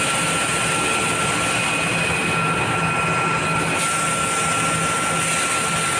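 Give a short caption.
Thyssenkrupp KB 1750 batch sugar centrifugal running up to its spin speed of about 1100 rpm.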